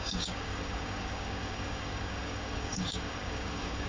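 Two computer mouse clicks, one just after the start and one about three seconds in. Each is a quick pair of ticks as the button is pressed and released. Near silence in between.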